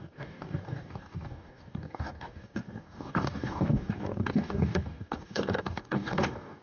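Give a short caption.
Hands working plastic trim pieces and clips under a Volvo S60's dashboard.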